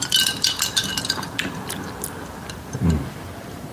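Ice cubes clinking against a drinking glass as it is tipped up to drink: a quick run of light clinks over the first second and a half. A faint short hum of a voice follows about three seconds in.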